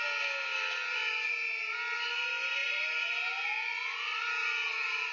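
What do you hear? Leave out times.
Steady shrill whistling from many demonstrators' whistles.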